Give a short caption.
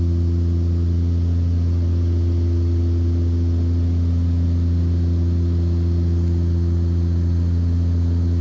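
Propeller aircraft in level flight, heard from inside the passenger cabin: a loud, steady low propeller drone with a few steady humming tones above it, unchanging throughout.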